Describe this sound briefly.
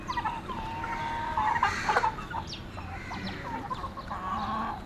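Chickens clucking and calling on and off.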